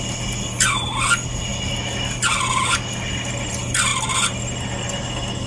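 A twist drill is pecking into a spinning brass bolt on a metal lathe. Each peck gives a faint, short, high scraping squeal, about every second and a half, five times in all, over the steady low hum of the running lathe. The pecking breaks the chips.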